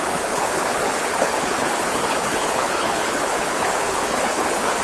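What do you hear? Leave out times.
Shallow river water running over rocks, a steady rushing.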